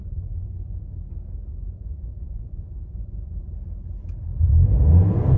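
Subaru Forester Sport's turbocharged 1.8-litre flat-four exhaust settling to a low idle rumble after a 2000 rpm hold, then revved up about four and a half seconds in, climbing toward 4000 rpm.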